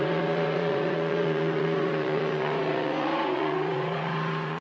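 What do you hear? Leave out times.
Motorcycle engine running at a steady pitch, growing louder as it approaches.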